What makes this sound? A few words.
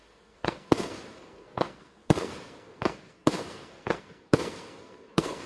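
fireworks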